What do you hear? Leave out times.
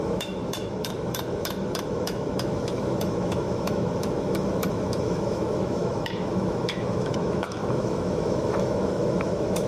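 Hammer blows on hot steel at the anvil as a butcher's hook is shaped over the horn.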